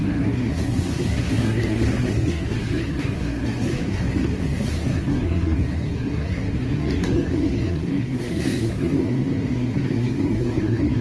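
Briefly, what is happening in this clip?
Double-stack intermodal container cars rolling past on steel rails: a steady, continuous low rumble of wheels on track, with a few faint clicks and squeals.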